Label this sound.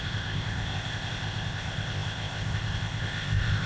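tractor engine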